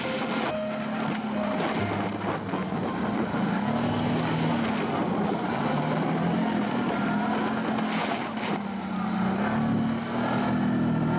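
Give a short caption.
A motor vehicle's engine running steadily, its pitch falling and rising again several times as it revs and works.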